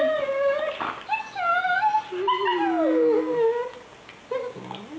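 German Shepherd dogs vocalizing as they play-fight: a string of long, drawn-out pitched calls that slide downward, with a short sharp snap about a second in. The calls fall quieter after about four seconds.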